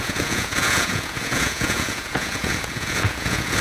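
Ground fountain fireworks spraying sparks: a steady hiss with dense crackling pops throughout.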